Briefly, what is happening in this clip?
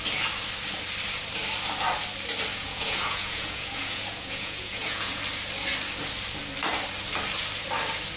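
Potato chunks and whole garlic frying and sizzling in a steel kadai, with a metal spatula stirring and scraping against the pan many times.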